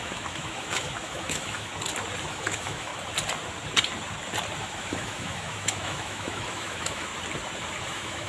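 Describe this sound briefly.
Footsteps on a muddy, rocky dirt road.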